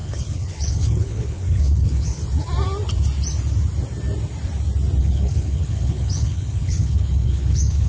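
Steady low outdoor rumble, with a short wavering animal call about two and a half seconds in and a few brief high chirps.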